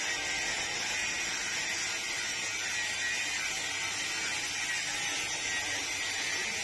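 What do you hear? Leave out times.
Handheld electric angle grinder cutting metal: a loud, steady grinding whine that starts abruptly.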